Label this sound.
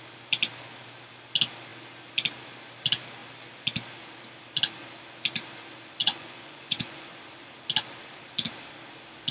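computer mouse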